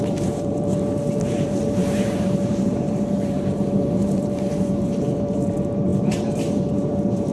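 Steady mechanical hum holding one constant tone, with no change in level.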